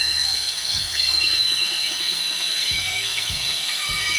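Handheld electric circular saw cutting through a wooden plank, running with a steady high whine.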